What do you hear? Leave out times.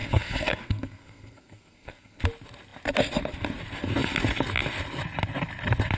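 Footsteps and irregular knocks on a wooden plank walkway.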